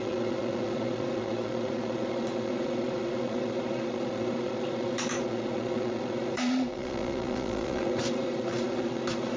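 A charge of HHO (oxyhydrogen gas from an electrolysis cell) ignited inside a PVC tube: one sharp bang about six and a half seconds in, preceded by a couple of faint clicks. A steady electrical hum from the rig runs underneath.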